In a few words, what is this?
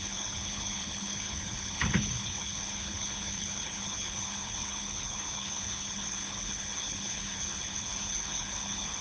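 hum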